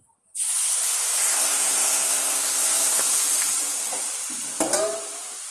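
Water poured into a hot kadhai of wheat flour roasted brown in ghee, hissing and sizzling as it flashes into steam. The hiss starts suddenly about half a second in and slowly dies down while the mixture is stirred.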